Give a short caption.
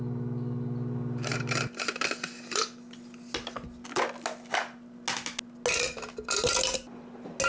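Kitchen work sounds: clusters of sharp clinks and knocks, like utensils and dishes being handled, over a steady electric hum.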